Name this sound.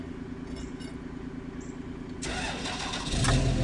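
tractor engine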